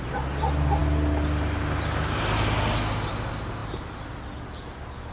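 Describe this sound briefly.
Street traffic: cars passing with engine and tyre noise.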